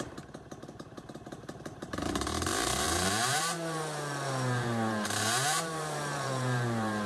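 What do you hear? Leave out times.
Suzuki RG50Γ's 49 cc single-cylinder two-stroke engine idling.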